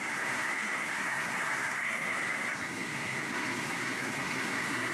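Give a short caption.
GM 6.5-litre mechanically injected turbo diesel idling steadily, still cold and warming up, with a steady high-pitched whine running through the idle.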